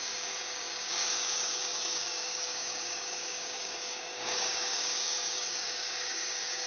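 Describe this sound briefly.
Belt grinder running with the steel edge of a Shun cleaver pressed against a coarse belt on its slack section: a steady high grinding hiss over a constant whine.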